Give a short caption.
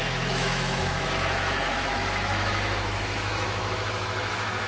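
Road traffic going past: two vehicles one after the other, engine and tyre noise.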